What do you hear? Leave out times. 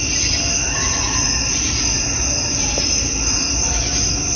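A steady chorus of night insects chirping, pulsing evenly over a continuous high hum.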